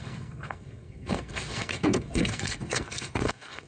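Irregular rustling and short thumps of footsteps through grass and the camera being jostled, loudest a little after halfway and again near the end.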